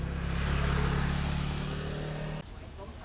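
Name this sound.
vehicle engine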